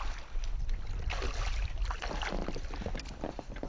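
A hooked smallmouth bass splashing and thrashing at the water's surface, in short irregular splashes over a steady low rumble of wind on the microphone.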